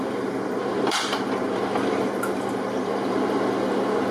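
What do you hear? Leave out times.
Steady bubbling of a pot at a rolling boil on the hob.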